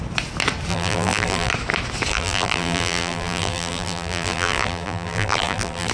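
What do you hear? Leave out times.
Cat eating wet cat food: irregular wet chewing clicks and smacks of the mouth, scattered and uneven.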